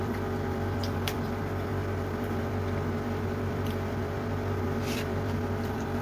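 A person eating rice and fish with her fingers: a few short, faint mouth clicks while chewing, over a steady low hum.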